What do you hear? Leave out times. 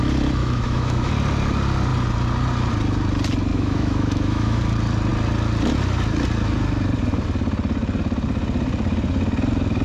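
Dual-sport motorcycle engine running under way, its revs rising and falling.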